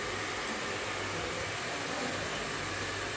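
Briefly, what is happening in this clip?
Steady rush of blown air from an electric blower, with a low motor hum underneath, running evenly throughout.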